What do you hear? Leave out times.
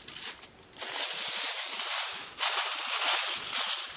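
Aluminium foil crinkling and crackling as it is unrolled, crumpled and pressed by hand into a metal baking tin, in bursts with short pauses between.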